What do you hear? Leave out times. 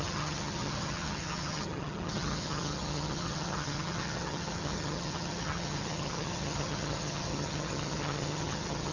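Pressure washer running steadily: the machine's engine-like hum under the hiss of the water jet blasting the wooden deck boards.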